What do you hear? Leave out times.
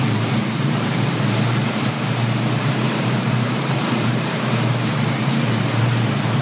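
Off-road vehicle engine running steadily at an even pitch while driving, under a loud, steady hiss.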